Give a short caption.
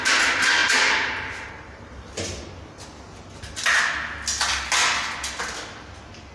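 Clanks and knocks of handling.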